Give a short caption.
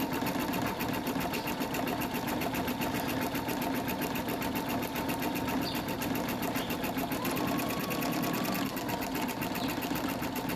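Embroidery machine stitching into terry towelling. The needle runs in a fast, steady rhythm, and the motor whine shifts up slightly in pitch a few times.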